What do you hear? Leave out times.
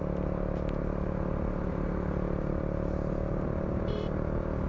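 Motorcycle engine running steadily at cruising speed under wind rush on the microphone.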